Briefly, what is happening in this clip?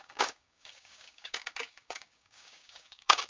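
Cardboard parts boxes being set down one after another on a paper- and plastic-covered workbench: several sharp taps, with paper and plastic crinkling and rustling in between.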